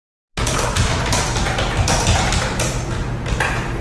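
Typing on a computer keyboard: a run of irregular quick key clicks and taps, starting about half a second in after a brief silent gap.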